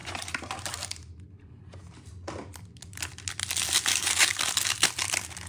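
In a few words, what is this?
card pack wrapper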